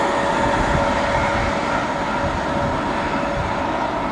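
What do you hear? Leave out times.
Electric multiple-unit passenger train running through the station without stopping.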